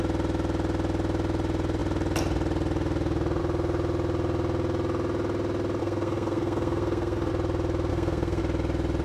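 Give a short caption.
SKAR SDR 12-inch subwoofer playing a 20 Hz test tone at about 500 watts in free air: a steady, loud low drone with many overtones from the cone's long travel.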